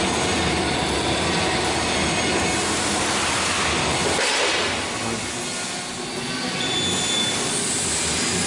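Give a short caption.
LDPE bag sealing and cutting machine running.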